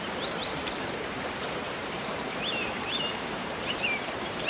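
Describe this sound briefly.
Steady rush of falling water from a mountain waterfall and stream, with small birds singing over it throughout in repeated short chirps and quick trills.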